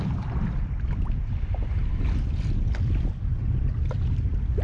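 Wind buffeting the microphone in a steady low rumble, with small waves lapping and splashing against a kayak hull.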